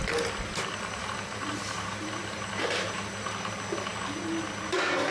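Metal wok lid lifted off a cooking pan, giving a loud half-second clatter about four and a half seconds in, with a few lighter knocks before it, over a steady low mechanical hum.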